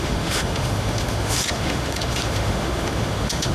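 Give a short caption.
People chewing chicken wings eaten by hand: scattered short, sharp mouth smacks and clicks, about ten of them, over a faint steady low background noise.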